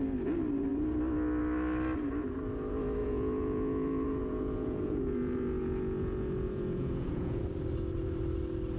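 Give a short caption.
Sport motorcycle engine pulling hard through the gears, its pitch climbing and dropping back at each shift several times, over a steady rush of wind on the microphone at speed.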